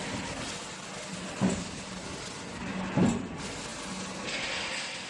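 Hydraulic die cutting machine running with a steady hum and hiss, two short thumps about one and a half and three seconds in, and a burst of hiss about four and a half seconds in.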